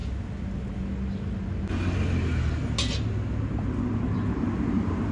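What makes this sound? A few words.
cookware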